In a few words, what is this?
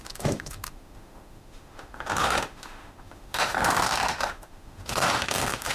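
kitchen sink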